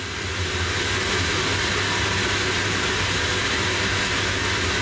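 Steady rushing noise with a low hum underneath. It swells slightly over the first second, then holds even.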